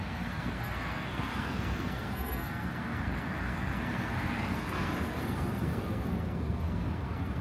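Street traffic: a road vehicle passing close by, rising to its loudest about four and a half seconds in and then fading, over a steady low rumble.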